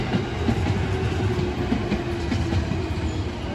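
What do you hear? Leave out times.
JR Kyushu electric train passing close by on the Kagoshima Main Line and running into the station: wheels rumbling and clacking over the rails, with a motor whine that falls slowly in pitch as it slows.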